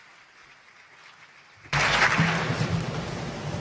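Audience applauding in a large hall, coming in suddenly about two seconds in after a faint hiss, as a speaker is welcomed to the podium.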